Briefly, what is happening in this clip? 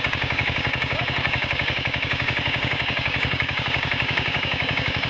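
KAMCO two-wheel power tiller's single-cylinder diesel engine running steadily as it ploughs, with a rapid, even beat of firing strokes.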